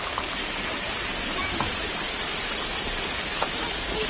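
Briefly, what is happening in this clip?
Water pouring steadily from a metal spout and splashing into a stone basin.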